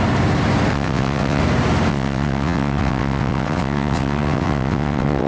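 A small roll-on roll-off car ferry's engine running steadily under way, a low drone mixed with the rush of wind and water.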